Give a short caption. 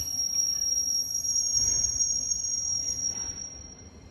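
Iyotetsu streetcar rumbling slowly over points and rail joints, with a run of clacks.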